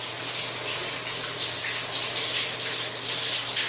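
Water from a hose running steadily over a flat mop finish pad and splashing down into a utility mop sink as the pad is rinsed of floor finish.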